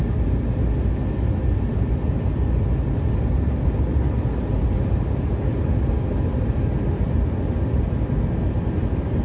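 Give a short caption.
Airbus A320 cabin noise heard from a window seat over the wing on approach: a steady low rumble of the jet engines and rushing airflow, unchanging throughout.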